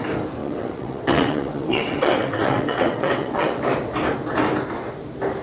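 Bar clamp being worked at the corner of a door frame: a knock about half a second in, then a run of quick light clicks.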